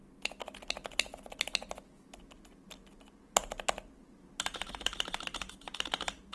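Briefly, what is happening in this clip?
Typing on a Realforce R1 87U Topre keyboard with 55 g rubber domes and lubed sliders in a Botanforce Lite housing: a steady run of soft, muted keystrokes with a few short pauses.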